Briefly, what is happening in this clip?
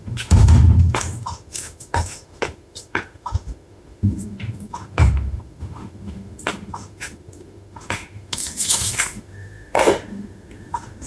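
A metal spoon mixes chicken pieces into a thick yogurt marinade in a plastic bowl, giving wet squelches and irregular clicks and knocks of the spoon against the bowl.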